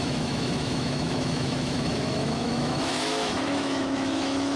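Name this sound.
drag car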